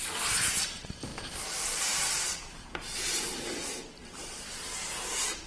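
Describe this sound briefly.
Chalk drawing long lines on a blackboard.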